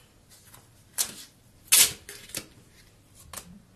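Handling noise from a Samsung Galaxy S3 Mini smartphone being turned over in the hands: a handful of irregular sharp clicks and taps of its plastic body against fingers, the loudest about two seconds in.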